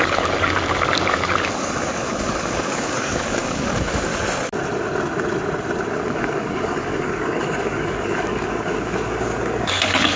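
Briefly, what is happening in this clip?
Bottle gourd curry boiling in an iron kadai, thick bubbles popping.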